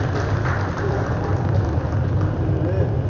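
Room ambience with a low murmur of distant voices and a steady low hum. A run of faint quick clicks sounds in the first half.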